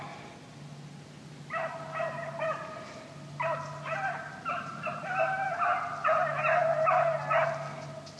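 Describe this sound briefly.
A pack of beagles baying while running a rabbit track, several hounds' voices overlapping.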